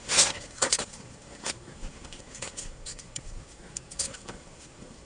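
Plastic Lego pieces clicking and rattling as a small Lego model is pulled apart by hand, with a scattering of sharp separate clicks and short rustles.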